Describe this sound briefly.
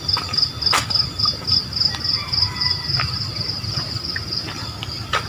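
Forest insects chirring: a steady, finely pulsing high trill throughout, with a few faint sharp clicks.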